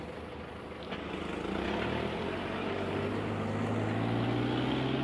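An engine running, getting louder from about two seconds in, its low hum slowly rising in pitch, then dropping off near the end.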